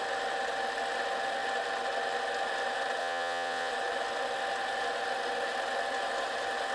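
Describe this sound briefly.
Benchtop mini lathe running with a steady motor-and-gear whine while it turns down the shoulder of a bushing.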